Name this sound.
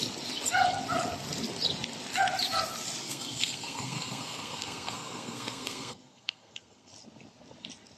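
dog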